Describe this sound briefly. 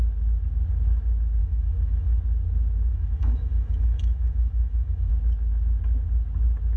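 An off-road 4WD's engine idling while the vehicle stands still, heard as a steady low rumble through the body-mounted camera.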